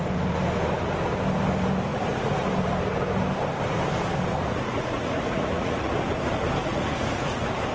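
A motorboat's engine runs with a low, steady hum under a constant rush of wind and sea water. The hum weakens about three seconds in.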